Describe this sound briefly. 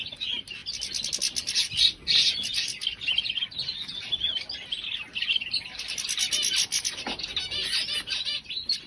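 Several domestic canaries singing and chirping together, a continuous high twittering and warbling that rises and falls in strength.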